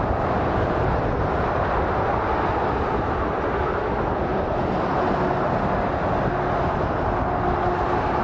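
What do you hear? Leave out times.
Steady motorway traffic noise: tyres and engines of lorries and cars passing at speed.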